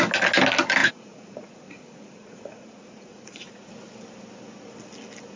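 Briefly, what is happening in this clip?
Drink being made in a stemmed glass.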